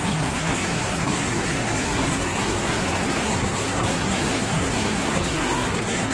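A large group of dhol drums played with sticks, loud and steady, the strokes blending into one dense din.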